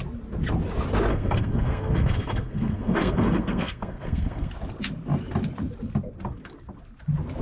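Wind buffeting the microphone, with scattered knocks and thumps on the boat's fiberglass deck.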